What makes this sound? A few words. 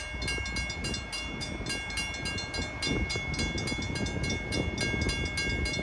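crossing bell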